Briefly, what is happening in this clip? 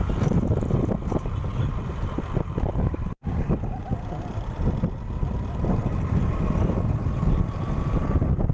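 Motorcycle ride: wind rushing and buffeting over the microphone, with the bike's engine running underneath.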